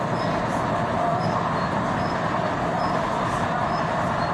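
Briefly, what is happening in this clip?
Tyne and Wear Metro train running along the line, heard from inside the carriage: a steady rumble and hiss of wheels on rails.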